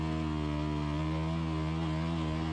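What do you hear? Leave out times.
Kawasaki KX250F four-stroke single-cylinder dirt bike engine running steadily at idle.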